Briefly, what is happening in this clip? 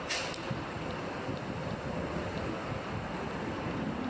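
Busy city street traffic.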